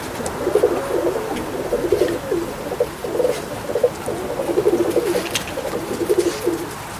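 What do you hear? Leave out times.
Pigeons cooing in repeated, overlapping bouts.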